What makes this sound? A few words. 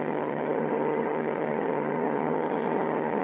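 machinery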